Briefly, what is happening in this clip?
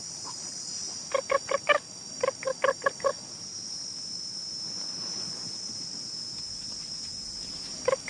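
Meerkats calling.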